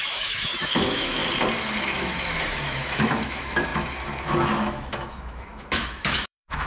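Angle grinder cutting through steel plate, then switched off about half a second in and winding down with a falling whine. Several sharp metallic clanks follow as the cut steel pieces are handled on a steel workbench.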